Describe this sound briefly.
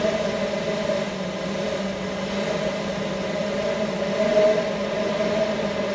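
Monroe Reservoir's lake drain at the dam outlet, giving a steady drone: a low hum and a higher warbling tone that waver slowly over a wash of rushing noise.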